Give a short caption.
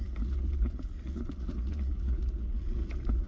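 Wind rumbling on the microphone of a camera carried by a rider cycling a rough dirt path, with tyre noise and frequent small knocks and rattles from the bike over the bumps.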